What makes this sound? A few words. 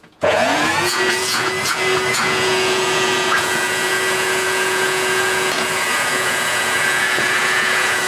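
vacuum cleaner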